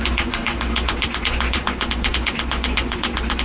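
A rapid, even run of faint clicks, about eight a second, like a ratchet or a clicking mechanism, over a faint low hum.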